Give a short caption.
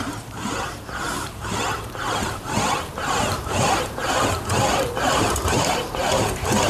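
An English wheel rolling a 1.6 mm aluminium panel back and forth over a full-radius lower anvil, wheeling shape into the panel.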